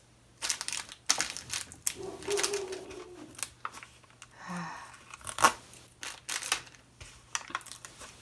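Sticky tape being peeled and picked off the clear plastic film covering a diamond painting canvas: irregular ripping rasps and crackling plastic, with one sharp snap about five and a half seconds in.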